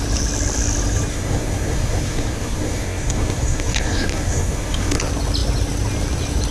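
Outdoor ambience with a steady low rumble and a faint, steady high chirring. A few light clicks come about three and a half to four and a half seconds in as a hand takes hold of the spinning reel's handle.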